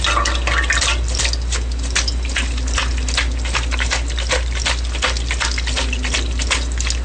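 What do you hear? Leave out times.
Brisket pan juices draining through a mesh strainer into a metal pot.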